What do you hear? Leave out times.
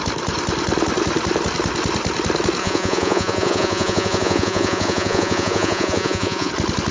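1925 Briggs & Stratton Model PB single-cylinder engine spun over with a cordless drill on the flywheel nut.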